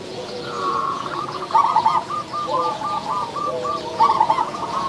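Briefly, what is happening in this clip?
Zebra dove (perkutut) cooing: repeated phrases of rapid, rolling staccato coos, one after another with short gaps, with lower, softer coo notes underneath.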